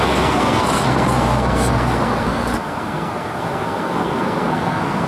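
Road traffic: a vehicle's steady low rumble and tyre noise for about three seconds, stopping suddenly, then a quieter steady outdoor hiss.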